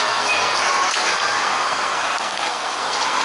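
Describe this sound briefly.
Elevated subway train passing on the overhead tracks.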